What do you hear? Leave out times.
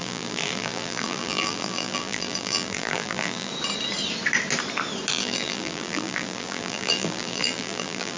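A kitten crunching dry cat kibble from a plate, with quiet, irregular sharp crunches as it bites and chews.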